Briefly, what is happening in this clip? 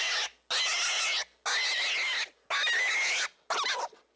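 Baby rabbits calling.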